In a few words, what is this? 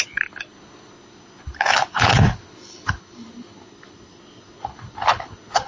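object handling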